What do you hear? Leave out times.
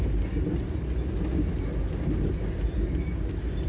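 Ambulance engine and road noise heard from inside the cabin as it drives slowly, a steady low rumble.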